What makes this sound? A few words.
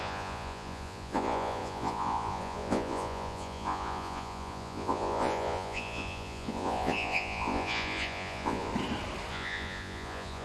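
tennis ball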